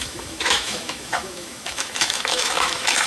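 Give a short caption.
A cardboard Panini Chronicles card box is handled and opened, and its foil card packs are lifted out, crinkling and rustling.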